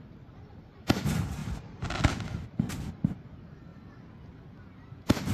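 Aerial fireworks bursting: five sharp bangs, irregularly spaced, with the first and last followed by a short rumbling echo.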